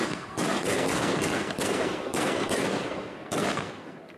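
Evolution Fireworks Euphoria 100-shot firework cake firing: about ten sharp shots in quick, uneven succession, each dying away before the next, with longer gaps near the end.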